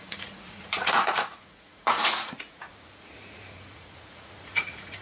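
Metal clicks and rattles from a brass clock movement being handled: a sharp click at the start, two short rattles about one and two seconds in, and a few light clicks near the end.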